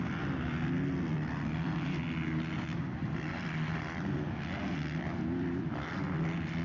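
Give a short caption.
450-class motocross race bikes running on the track, their engine pitch rising and falling as the riders work the throttle through the turns and jumps.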